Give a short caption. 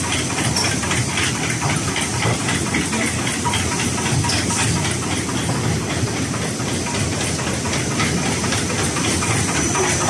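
CNC knife pleating machine running on filter media: a rapid, even clatter of the pleating knives over a steady mechanical hum and hiss of the production line.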